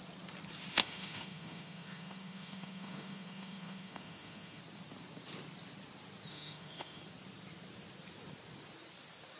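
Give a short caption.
A steady, high-pitched chorus of insects chirring in the grass.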